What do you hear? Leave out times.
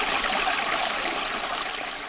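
Shallow creek water flowing and trickling steadily.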